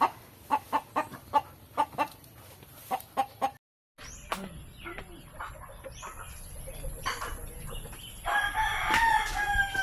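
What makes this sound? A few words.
chicken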